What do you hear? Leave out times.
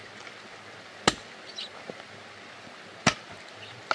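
A long-handled hoe chopping into loose dirt in sharp, separate strikes.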